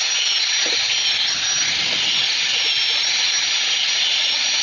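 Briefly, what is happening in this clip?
Handheld electric angle grinder running steadily with a high-pitched whine while its disc cuts grip grooves into a wooden sickle handle.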